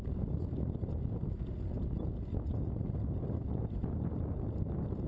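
Wind buffeting the microphone of a camera on a moving bicycle: a loud, steady low rumble, with the bike rolling along under it.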